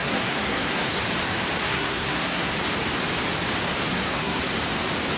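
The Rhine Falls' white water rushing over the rocks: a loud, steady, even rush of water.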